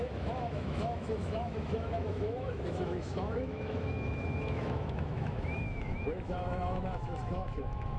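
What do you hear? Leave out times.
Dirt-track modified race cars' V8 engines running steadily as the field circles the oval.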